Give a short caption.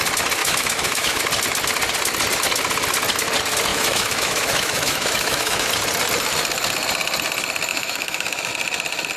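Vintage stationary engines running steadily, a fast even beat of firing strokes.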